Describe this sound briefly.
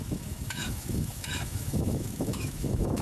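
Hotteok frying in oil on a hot griddle, sizzling, with frequent irregular clinks and scrapes of metal tools against the griddle.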